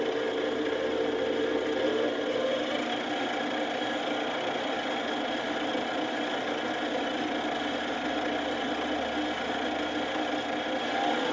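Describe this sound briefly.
Sieg X3 milling machine's spindle motor and gear drive running without cutting.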